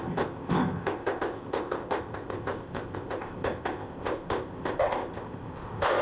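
Chalk tapping and scraping on a chalkboard as characters are written: a string of short, irregular sharp taps, with one louder clack near the end.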